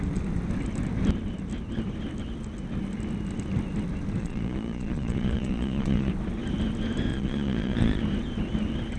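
Wind buffeting the microphone of a camera mounted on a bicycle, with a low rumble and rattle from the bike rolling over wet tarmac. There is a single knock about a second in, and a faint high whine joins in during the second half.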